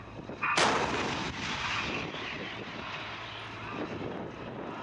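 A Challenger tank's 120 mm main gun fires once, about a second in: a sharp crack followed by a long rumbling echo that rolls on for several seconds.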